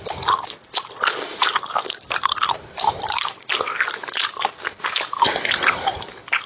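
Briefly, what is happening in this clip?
Bubble gum chewed close to the microphone: irregular sticky mouth smacks and clicks.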